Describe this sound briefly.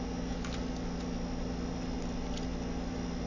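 Steady background hum, with a few faint, scattered clicks and ticks as fingers work the LCD ribbon-cable connector and its adhesive on a laptop motherboard.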